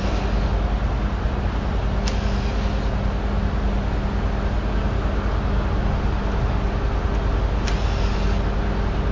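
Heavy diesel engine running steadily at a constant speed, a low drone with a steady hum, with two brief sharp clicks about two and seven and a half seconds in.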